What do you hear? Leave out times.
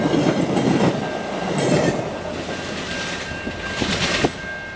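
VIA Rail F40 diesel locomotive approaching and passing close by under power.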